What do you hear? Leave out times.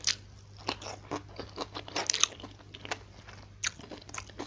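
Close-miked chewing and crunching of a hand-eaten meal of fried tilapia and vegetables.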